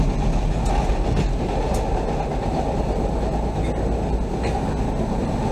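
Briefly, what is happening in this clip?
Chicago CTA Orange Line rapid-transit train running along the track: a steady running noise of wheels on rails.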